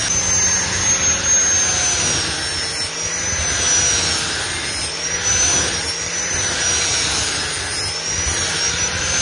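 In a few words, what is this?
angle grinder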